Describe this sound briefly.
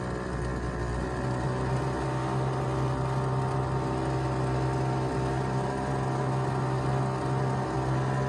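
Hangkai 3.6 hp outboard motor running under way.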